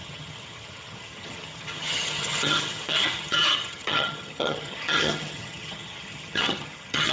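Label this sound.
wok stir-frying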